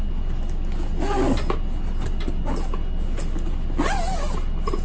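Hands rubbing and smoothing a non-woven fabric garment bag: two short spells of rustling, about a second in and about four seconds in, each with a brief wavering squeak, over a steady low hum.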